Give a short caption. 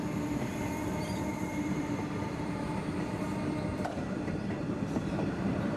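Comeng electric suburban train passing close by: wheels rumbling on the rails under a steady whine of several tones that sags slightly in pitch as it goes past.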